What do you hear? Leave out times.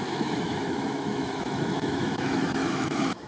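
Jeep Cherokee's engine running as the SUV ploughs through a flooded, muddy rut, with water and mud splashing, growing louder as it comes close.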